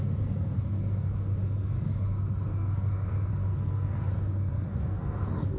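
Volkswagen Golf heard from inside the cabin while driving: a steady low rumble of engine and road noise.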